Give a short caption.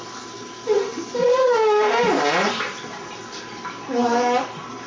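An infant of almost a year letting out high-pitched, wavering squeals and blowing wet raspberries, in short separate bursts with pauses between; the longest squeal wobbles and slides down in pitch.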